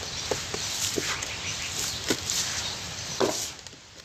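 Lumps of dry charcoal ash and dust crumbling and falling onto a gritty pile, giving a handful of sharp crunching impacts over a soft gritty rustle. The loudest impact comes about three and a half seconds in.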